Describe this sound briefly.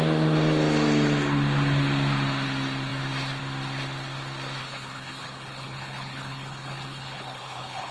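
A motor vehicle's engine droning as it passes.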